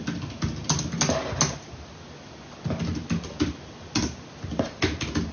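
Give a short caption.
Typing: irregular runs of light key clicks.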